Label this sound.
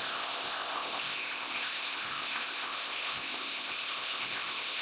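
hose water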